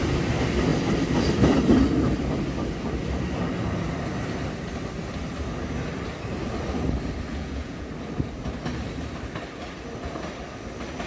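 A train running past on the tracks, loudest about one and a half seconds in and then fading steadily as it moves away.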